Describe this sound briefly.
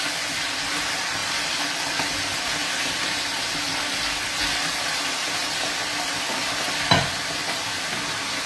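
Thin pork slices sizzling steadily as they fry in a frying pan.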